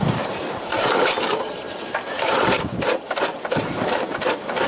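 Pull-start attempts on a McLane reel mower's small Briggs & Stratton engine: the recoil starter rope is pulled and the engine turns over but does not catch. Between pulls there are clunks and rattles. The owner blames carburetor problems for the failure to start.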